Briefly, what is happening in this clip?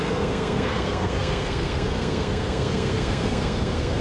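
Go-kart engine running at speed under a heavy wash of wind and road noise. Its tone drifts slowly up and down as the kart speeds up and slows.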